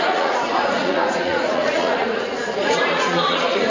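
Many people talking at once in a large hall: overlapping chatter with no single voice standing out.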